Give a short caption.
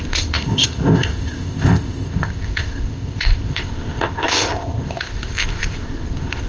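Plastic shell of an Audi A8 smart key fob being pried open with a flat tool: a scatter of small sharp plastic clicks and snaps.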